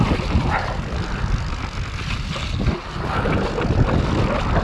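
Riding an e-mountain bike along a dirt trail: a fluctuating low rumble of wind on the microphone with tyre and trail noise.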